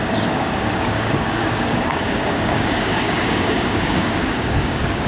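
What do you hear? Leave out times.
Steady outdoor background noise, an even hiss with no distinct source.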